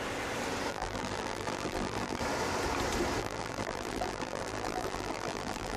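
Mutton broth boiling hard in a large stockpot, a steady bubbling hiss, with small plops and clicks as cubed potatoes are tipped in from a glass bowl.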